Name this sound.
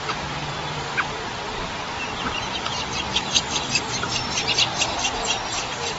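bird chicks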